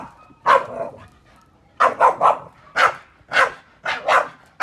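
Boston terrier barking at the flames flaring from a charcoal grill: about ten short, sharp barks, some in quick runs of two or three.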